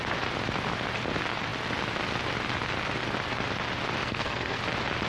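Steady hiss with scattered crackles and clicks and a faint low hum: the background noise of a worn old film soundtrack.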